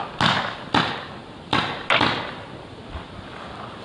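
Paintball markers firing: five sharp pops, irregularly spaced, the last two in quick succession a little over two seconds in.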